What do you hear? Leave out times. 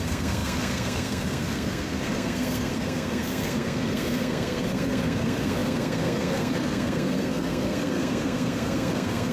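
Tank cars, flatcars and boxcars of a CSX manifest freight train rolling past, a steady rumble of steel wheels on the rails.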